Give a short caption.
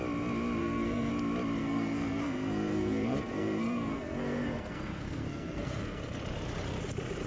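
Dirt bike engines revving up and down on a rough off-road climb, the pitch rising and falling constantly with the throttle.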